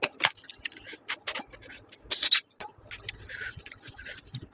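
Close-up mouth sounds of eating snails with rice: many wet lip smacks and clicks while chewing, and a short slurp about two and a half seconds in as snail meat is sucked from its shell.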